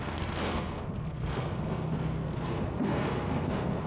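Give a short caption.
Heavy rain and tornado winds buffeting a stopped car, heard from inside the cabin, over the steady low hum of the car's idling engine.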